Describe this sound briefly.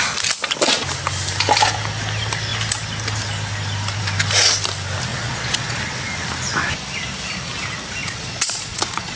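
Scattered clicks, knocks and scrapes as live spiny lobsters are handled and their shells cut, with a few louder knocks and a low hum that comes and goes.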